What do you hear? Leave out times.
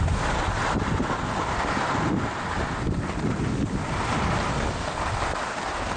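Skis sliding and scraping over groomed snow, a steady rushing hiss, mixed with wind buffeting the microphone of a camera carried by a moving skier.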